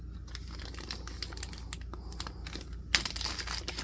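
Small clear plastic zip-top bag crinkling as it is handled and pulled open: a run of faint crackles that becomes louder and denser about three seconds in.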